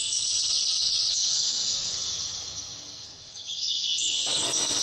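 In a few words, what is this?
footsteps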